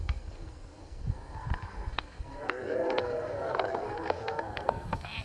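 Several players shouting and calling out at once across a football pitch. The calls start about one and a half seconds in and are thickest in the middle, over a low rumble.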